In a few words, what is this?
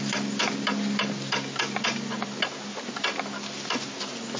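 spinning wheel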